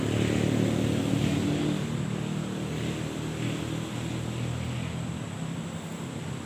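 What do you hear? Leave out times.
A motor vehicle passing by.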